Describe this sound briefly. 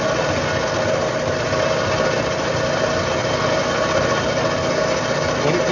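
A Bridgeport milling machine's end mill cutting into the cast iron differential housing of a Dana 60 axle: a steady machining noise with one held mid-pitched tone.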